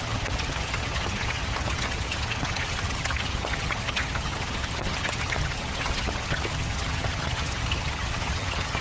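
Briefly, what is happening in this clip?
Gentle autumn rain falling steadily, with a dense, irregular patter of single drops striking close to the microphone.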